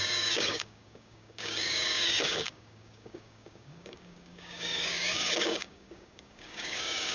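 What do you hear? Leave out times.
Cordless drill with a twist bit boring holes one after another through the thin rim of a plastic tub.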